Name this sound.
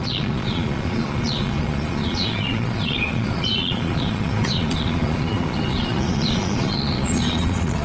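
bird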